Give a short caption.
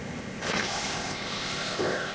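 Motorcycle engine running steadily at low road speed under wind and road noise.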